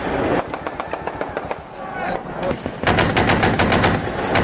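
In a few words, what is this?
gunfire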